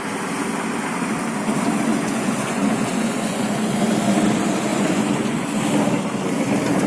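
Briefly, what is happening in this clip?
Manual Spin Sweep Pro push sweeper rolling over asphalt, its spinning brushes sweeping up leaves and grit in a steady scraping rush.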